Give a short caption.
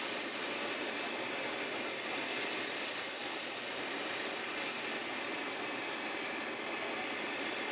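Airbus A380's Rolls-Royce Trent 900 jet engines running at low thrust as it taxis.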